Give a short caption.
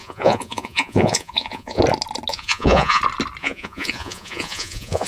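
Close-miked drinking from a glass jar: water taken in gulps, with several loud swallows and wet mouth clicks.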